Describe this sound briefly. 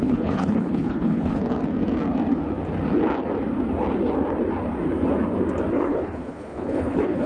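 An F-15 fighter's twin turbofan engines passing over during a display maneuver.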